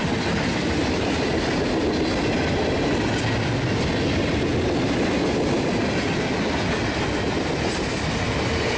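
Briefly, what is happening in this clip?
Freight cars of a mixed manifest train (boxcars, covered hoppers, tank cars) rolling past at speed: a loud, steady rumble of steel wheels on the rails with rapid clicking as the wheels run over the rail joints.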